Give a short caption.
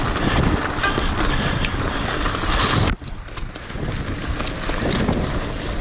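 Wind buffeting the camera microphone over the rumble and rattle of a mountain bike riding fast down a dirt trail, with sharp knocks as it goes over bumps.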